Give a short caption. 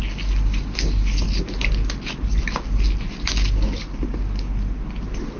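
A boiled shrimp's shell being peeled apart by gloved hands: irregular small cracks and clicks, close up.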